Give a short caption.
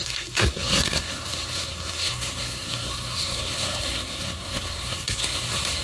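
Plastic bubble wrap crinkling and rustling as it is pulled off a metal ammo can.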